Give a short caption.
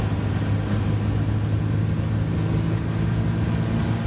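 Morris Minor's Marina 1300 four-cylinder engine (BMC A-series 1275 cc) running steadily under way, heard from inside the cabin. The revs shift slightly a few times, with road and wind noise underneath.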